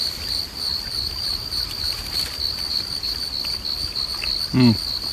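A cricket chirping steadily: a high-pitched, evenly pulsed chirp repeating several times a second.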